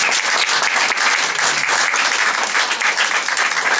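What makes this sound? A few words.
audience applause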